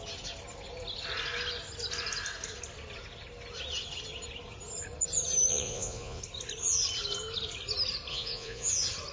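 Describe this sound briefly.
Rural dawn chorus: many songbirds singing and chirping at once in a dense, overlapping mix of high trills and whistles, with lower repeated calls underneath.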